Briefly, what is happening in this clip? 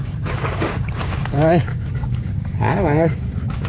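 A dog whining.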